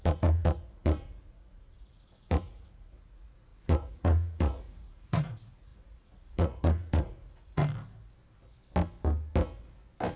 H2Orchester des Mobilen Musik Museums - Instrument Wassertrommeln - temporärer Standort - VW Autostadt
weitere Informationen unter
vw autostadt